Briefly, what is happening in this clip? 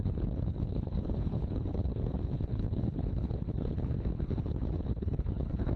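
Steady wind rush on the microphone of a camera on a BMW R1200GS riding at road speed, with the bike's running and road noise under it and a faint steady high whine.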